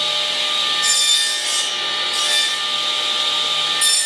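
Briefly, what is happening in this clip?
Table saw running steadily with a motor hum, its blade cutting into a small wooden rail in three short bursts as tenons are cut on the rail's end.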